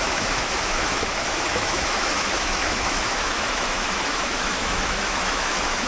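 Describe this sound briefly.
Water of a waterfall rushing in a loud, steady, unbroken rush of noise.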